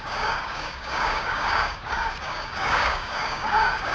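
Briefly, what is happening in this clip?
Electric servo actuators of a six-degree-of-freedom motion simulator platform whirring in short repeated pulses as the cabin tilts and shifts, over a steady high whine and a low rumble.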